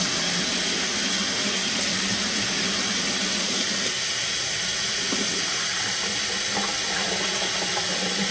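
Kitchen faucet running steadily, its stream pouring into and over a glass wine bottle held under it and splashing into the sink.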